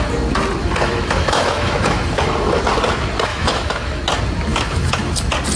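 Irregular sharp knocks and clatter, a few every second with no steady rhythm, over a low steady hum.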